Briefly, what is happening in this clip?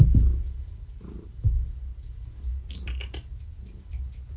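A cat moving right up against the camera.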